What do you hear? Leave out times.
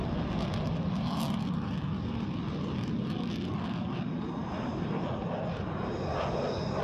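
F-22 Raptor's twin Pratt & Whitney F119 turbofan engines roaring loudly as the jet flies its demonstration maneuvers overhead. The pitch of the roar sweeps up and down as the jet passes and turns.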